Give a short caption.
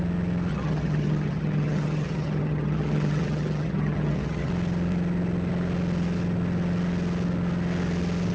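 A steady, loud mechanical hum, one unchanging low tone with fainter tones above it, under a faint hiss that repeats at an even pace.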